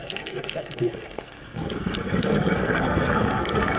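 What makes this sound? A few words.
scuba bubbles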